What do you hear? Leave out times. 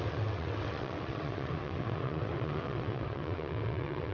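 Twin-engine Airbus A330-300 airliner at takeoff power passing by.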